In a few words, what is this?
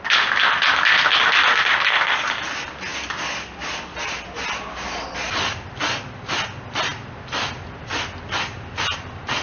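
spray can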